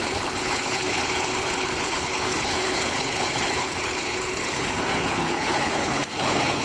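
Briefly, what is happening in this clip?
2000 Dodge Dakota engine idling, heard close up just after a cold start.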